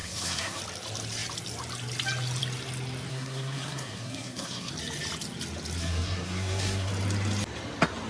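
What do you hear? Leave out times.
Water running from a hose and splashing into a cast-iron truck differential carrier housing as its inside is scrubbed with a rag, with a low steady hum underneath.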